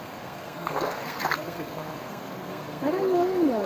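Stones thrown by hand splashing into a shallow river, two short splashes about a second in, over the faint steady sound of the water. Near the end a child's voice gives one drawn-out call that rises and falls.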